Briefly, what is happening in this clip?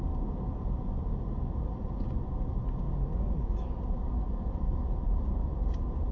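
A car driving, its engine and road noise heard from inside the cabin as a steady rumble.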